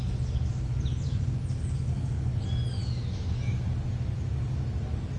Soundscapes > Urban
Field recording in the botanical garden of Rio de Janeiro. Date: 2025/12/01 Time: 9 am Recorder: Rode Wireless Pro w. internal microphones